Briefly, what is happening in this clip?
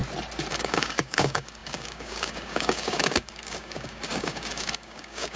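Plastic bag crinkling and cardboard rustling as hands pull at plastic-wrapped kit parts taped inside a cardboard box, with irregular crackles, scrapes and a few sharp clicks.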